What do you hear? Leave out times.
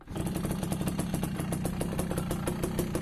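Tuned Romet Komar moped's 50cc two-stroke engine with an expansion-chamber exhaust.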